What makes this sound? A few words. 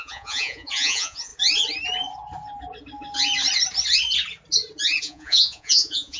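bird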